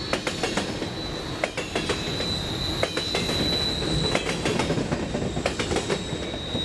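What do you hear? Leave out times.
Canadian Pacific grain train of covered hopper cars rolling steadily past, its steel wheels clicking over the rail joints.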